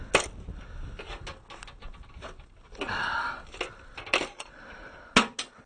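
Metal hand tools being handled at a steel toolbox: a few sharp clanks and knocks, a cluster of them near the end, with rustling between.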